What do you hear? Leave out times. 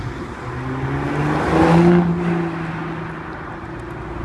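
Supercar engines pulling away.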